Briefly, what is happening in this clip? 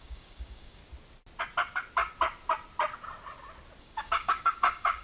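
Wild turkey calling.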